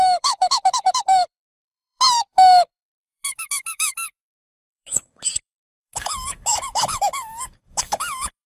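A dog's squeaky toy squeezed over and over: quick runs of short squeaks that bend up and down in pitch, in bursts separated by brief gaps of dead silence. A higher, faster run comes about three seconds in, and a busier, scratchier run comes near the end.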